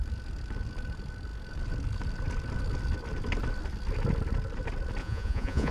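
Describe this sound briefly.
Yeti SB6 mountain bike ridden downhill over dirt and rock: a constant rush of wind on the microphone, tyres rolling on the trail, and frequent knocks and rattles as the bike goes over bumps.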